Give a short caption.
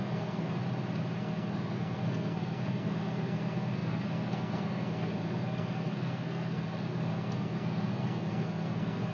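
Tractor diesel engine running steadily under load while pulling a Simba X-Press disc cultivator through the soil, a constant low drone heard from the tractor's cab.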